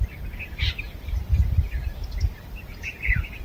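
Birds chirping faintly in short scattered calls, over intermittent low rumbling.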